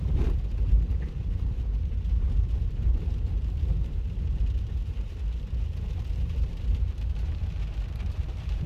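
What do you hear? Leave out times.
Steady low rumble of a car's cabin while driving on a dirt road, tyre and road noise heard from inside.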